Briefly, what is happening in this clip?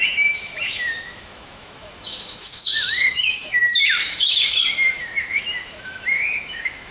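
Wild birds singing and calling.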